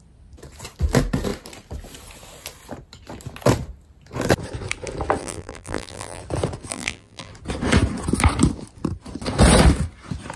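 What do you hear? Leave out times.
Parcel being unpacked by hand: paper and cardboard packaging rustling and crinkling in irregular bursts, with a couple of light knocks later as a small paper box is opened.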